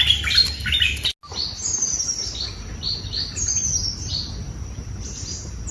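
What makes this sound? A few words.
bird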